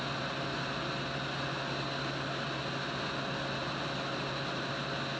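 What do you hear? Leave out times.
Wind tunnel running steadily: a constant rush of air and fan noise with a low hum and a faint high whine, unchanging throughout.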